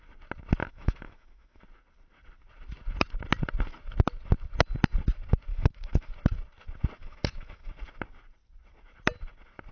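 Jostling noise from a GoPro camera on a moving dog's collar: sharp irregular clicks and knocks against the case, several a second through the middle, over scratchy rustling.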